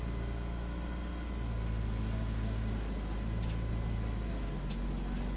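Ikarus 405 city bus engine heard from inside the passenger cabin, a steady low drone whose note changes pitch about four and a half seconds in. Two short sharp rattles sound a little before and just after that change.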